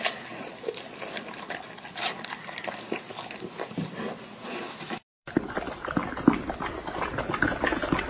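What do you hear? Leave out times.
Golden retriever eating.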